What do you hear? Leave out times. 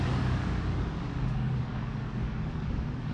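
City street traffic.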